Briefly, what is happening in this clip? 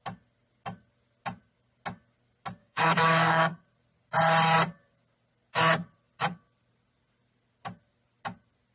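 Mechanical clicking from a 1986 IBM PC Convertible laptop.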